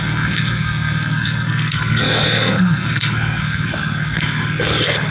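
Eating by hand from a metal plate: fingers mixing rice and fried fish, with chewing and a few sharp clicks, over a steady low hum.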